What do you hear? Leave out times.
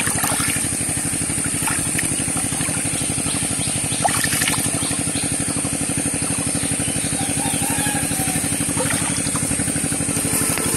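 A steady low motor drone with water splashing and sloshing now and then as legs wade through shallow, flooded paddy water.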